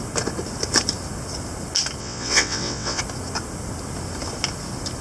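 Small cardboard cube box being opened and a plastic 4x4 speed cube (Cyclone Boys G4) lifted out: scattered light clicks and taps of cardboard and plastic being handled, the sharpest about one and a half seconds in.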